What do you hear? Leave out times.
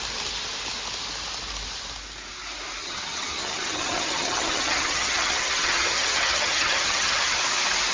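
HO scale model trains rolling along the track: a steady rushing hiss of metal wheels on rail with a faint motor hum.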